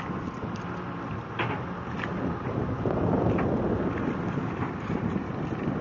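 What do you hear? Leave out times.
KATO HD512E excavator's diesel engine running under load as it swings and works its bucket through canal-bank mud, with a few sharp knocks from the bucket and boom.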